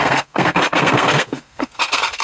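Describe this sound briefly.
Hand file scraping back and forth along the edge of a metal bracket to smooth it, in long runs of strokes broken by a few short pauses.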